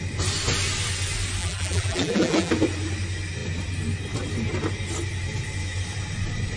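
Laser longitudinal seam welding machine running with a steady low hum; a hiss comes on about half a second in and carries on, and a brief clatter, the loudest sound, comes about two and a half seconds in.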